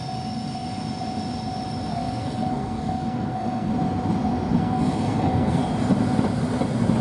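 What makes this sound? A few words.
freight train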